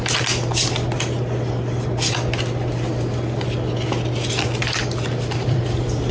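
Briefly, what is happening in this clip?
A stack of thin photo cards being leafed through by hand.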